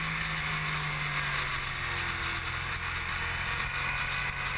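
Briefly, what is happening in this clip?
Sport motorcycle engine running hard at track speed, its note slowly falling and climbing again several times as the bike slows for corners and accelerates out of them. Steady wind rush over the onboard microphone runs beneath it.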